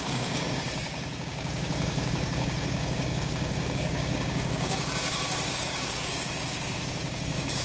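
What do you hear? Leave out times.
Engine-driven home-built bandsaw mill sawing a teak log: a steady engine drone under load with the hiss of the blade cutting through the wood, the hiss easing a few times as the feed slows.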